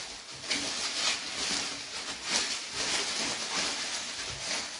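Plastic food film crinkling and rustling in irregular crackles as it is folded and bunched up by hand.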